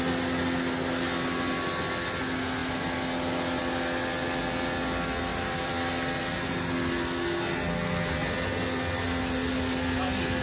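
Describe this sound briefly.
Electric high-pressure washer running, its motor hum under the hiss of the water jet spraying a car's doors and running board.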